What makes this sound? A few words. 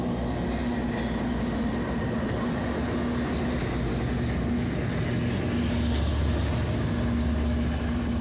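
freight train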